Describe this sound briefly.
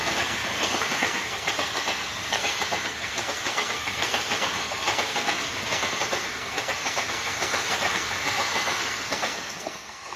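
Indian Railways express passenger train passing close by at high speed, its coach wheels clattering rapidly over the rail joints.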